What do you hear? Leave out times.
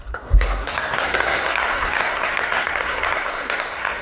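A fast table tennis rally: the celluloid ball clicking off paddles and table in quick succession.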